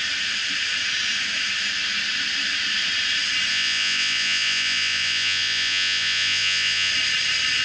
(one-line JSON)
{"title": "Taomi Ln., 桃米里茅埔坑 - In front of the temple square", "date": "2016-05-16 16:46:00", "description": "Cicadas cry, The sound of water, Traffic Sound, In front of the temple square\nZoom H2n MS+XY", "latitude": "23.94", "longitude": "120.94", "altitude": "524", "timezone": "Asia/Taipei"}